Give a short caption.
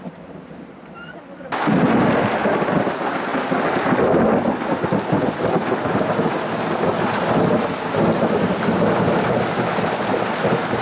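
Thunder rumbling over light rain.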